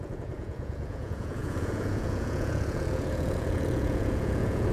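Royal Enfield Classic 350's single-cylinder engine running under way, growing louder from about one and a half seconds in.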